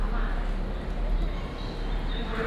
Walk at the station, From the station hall to the station platform, The train runs through